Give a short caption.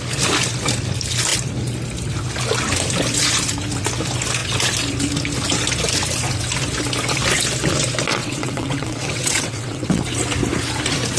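Water pouring, dripping and splashing off soaked bath towels as they are lifted by hand out of a twin-tub washing machine's wash tub and packed into its spin basket, with a low steady hum underneath.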